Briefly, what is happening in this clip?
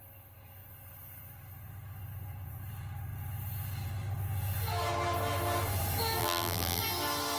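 Diesel freight locomotive approaching, its low engine drone growing steadily louder.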